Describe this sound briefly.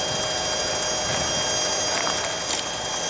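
Slow-moving rail work train's steel wheels squealing on the track.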